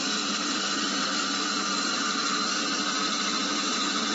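Bandsaw running and cutting through a hardwood hammer-handle blank along its side profile, heard faintly as a steady hiss over a low motor hum.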